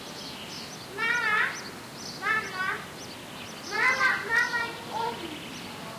High Noon in Suburbia
..the family, the neighbors, their kids and the Easter Bunny.
ambience, Neubaugebiet, Baden-Wuerttemberg, neighborhood, Suburbia, Ostern, banlieue, Eningen, kids, High-Noon, ambiance, gardens, families, suburban, Easter, urban, suburbs, atmosphere, springtime, backyards, Stuttgart, bourgeoise-hood, field-recording, residential